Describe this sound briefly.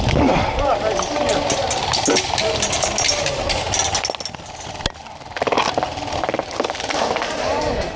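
An airsoft skirmish.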